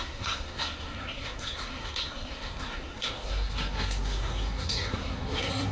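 Eating sounds: a run of quick, wet clicks and crunches from chewing lettuce salad and forks tapping plates. A low hum joins about three seconds in.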